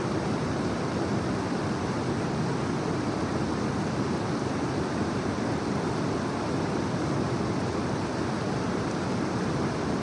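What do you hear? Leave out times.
Creek water rushing steadily over rocks: an even, unbroken white-water noise.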